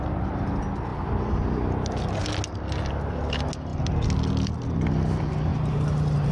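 A motor vehicle's engine droning steadily, its pitch shifting a couple of times, with sharp metallic clicks and jangles from climbing carabiners and a gear rack mixed in.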